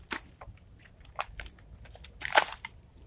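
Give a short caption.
Dry sticks and twigs snapping and cracking as firewood is handled and broken.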